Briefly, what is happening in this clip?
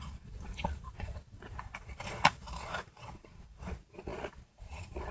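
Shaved ice being bitten and chewed: a quiet, irregular run of crunches.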